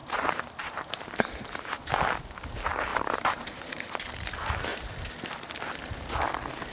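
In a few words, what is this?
footsteps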